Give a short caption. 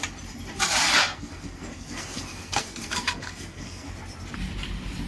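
A metal hoe and a round iron pan scraping through wet cement mix and across a concrete floor as the mix is scooped into the pan: four short loud scrapes and a few lighter clanks, over a low steady hum.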